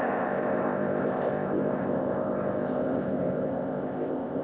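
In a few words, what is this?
aircraft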